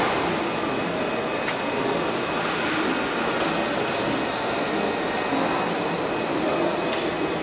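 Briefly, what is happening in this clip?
Jorns decoiler's electric drive motor running the coil mandrel: a steady machine noise with a hum and a high whine.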